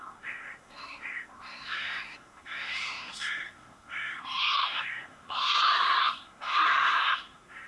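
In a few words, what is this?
goose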